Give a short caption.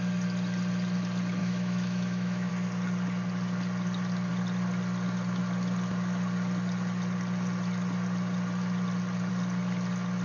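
Aquarium sump running: water splashing and trickling steadily over a constant low hum from the pump.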